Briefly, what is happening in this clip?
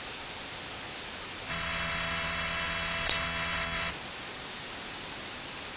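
Single steady, high-pitched pure sine-wave test tone at 11,871 Hz, held at one pitch and level. It is a speaker test tone, also played to shake water and dust out of speakers.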